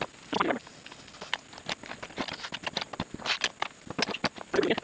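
Manual tire changer's bead breaker being worked on a small mower tire: a run of short knocks and clicks from metal and rubber, with a few louder, longer sounds about half a second in, around three and a half seconds and near the end.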